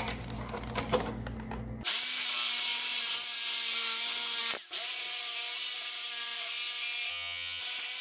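Corded reciprocating saw (Sawzall) running and cutting metal. It starts about one and a half seconds in, stops for an instant about halfway through, then runs again and cuts off a second before the end.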